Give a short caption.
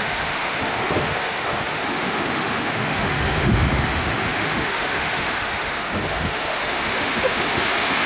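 Heavy rain pouring down steadily, an even rushing hiss.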